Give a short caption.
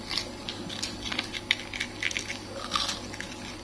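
Crisp wafer biscuits being bitten and chewed by a boy and two pet monkeys: faint, irregular little crunches and crackles, a few a little louder than the rest.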